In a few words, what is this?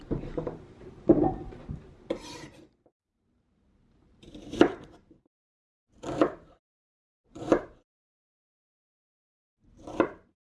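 knife chopping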